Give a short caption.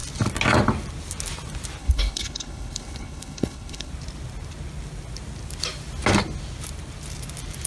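Beads and small wire jewelry parts clinking softly as they are handled, with two sharper clicks.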